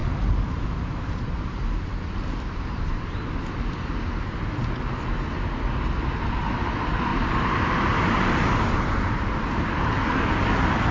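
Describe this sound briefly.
Road traffic on a wet street: cars passing with tyre hiss over a steady low rumble.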